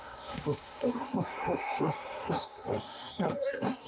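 Mechanical pencil lead scratching on Bristol board in a run of short, quick strokes, about two or three a second.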